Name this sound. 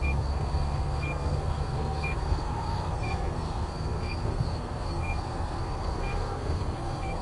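cricket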